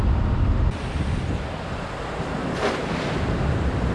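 Wind buffeting the microphone, with one short splash about three seconds in as a thrown cast net hits the water.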